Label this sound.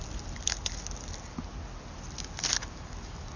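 roasted meat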